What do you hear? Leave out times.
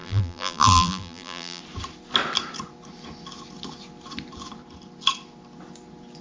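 Irregular clicks, taps and light scrapes of a screwdriver and small screws and parts inside a Farmall H distributor housing, as the breaker points and condenser are unscrewed and lifted out, with a faint steady hum underneath.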